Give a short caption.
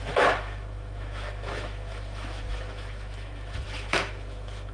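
Kitchen paper towels being handled and laid on a wooden cutting board.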